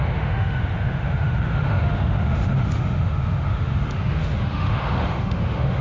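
Airbus A320's IAE V2500 turbofan engines during the landing rollout: a whine that slides slowly down in pitch over a steady low rumble.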